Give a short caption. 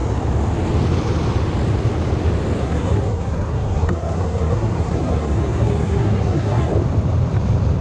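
Stream water pouring over a small concrete weir into a churning pool below: a steady, loud rush of white water.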